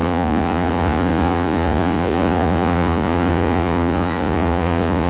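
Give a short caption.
E217 series commuter train running at speed, heard inside a car fitted with MT73 traction motors: steady wheel-and-rail noise with motor hum.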